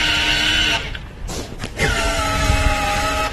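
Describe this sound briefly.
Cordless drill turning a heavy-duty scissor jack's drive screw under a 4.5-ton tractor.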